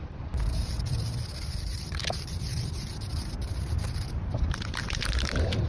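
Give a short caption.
Angle grinder fitted with a wire wheel, stripping rust from the cast iron of an old printing press.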